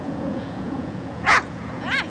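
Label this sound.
dog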